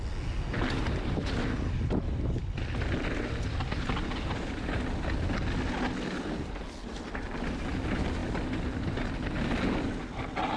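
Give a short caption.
Wind rushing over the camera microphone as a mountain bike rolls fast down a dirt trail, with tyre noise and frequent knocks and rattles as the bike jolts over bumps.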